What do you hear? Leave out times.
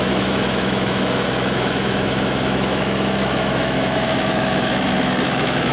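Kubota compact tractor's diesel engine running steadily under load while it pulls an implement through a flooded rice paddy.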